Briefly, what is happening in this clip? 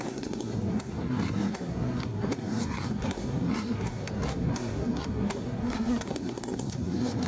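Modified cars' engines held on two-step launch-control rev limiters, a loud rapid crackle of exhaust pops and bangs over the running engines.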